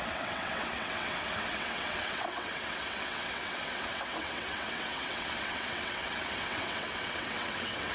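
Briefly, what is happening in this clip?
Electric-hauled freight train of covered hopper wagons rolling past close by, steel wheels on the rails giving a steady rumble with several high ringing tones and occasional clicks.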